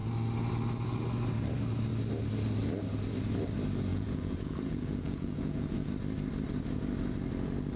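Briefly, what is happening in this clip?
Motorcycle engines running at low speed as several bikes ride slowly together.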